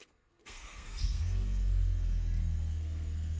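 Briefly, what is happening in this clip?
Nissan Maxima 3.5-litre V6 started and running at a fast idle of about 1600 rpm, with a loud steady hiss over the engine hum.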